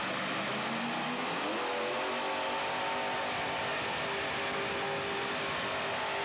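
Modified pulling tractor's engine revving up as it launches under load pulling a weight-transfer sled: the pitch climbs about one and a half seconds in and then holds steady at high revs.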